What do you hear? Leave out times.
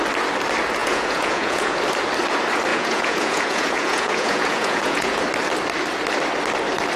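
A large standing crowd applauding steadily in a big hall.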